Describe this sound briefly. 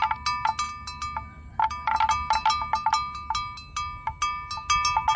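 Bell on a grazing water buffalo clanking irregularly and ringing as the animal moves its head to feed, with a couple of short breaks.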